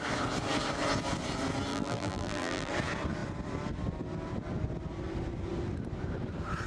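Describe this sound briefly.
Rotax 125cc two-stroke kart engines racing around the circuit, several at once. Their buzzing note rises and falls as the karts accelerate out of the corners and lift off into them.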